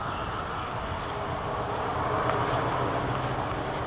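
Steady, faint outdoor background noise, an even hiss with no distinct events, and a faint click about two and a half seconds in.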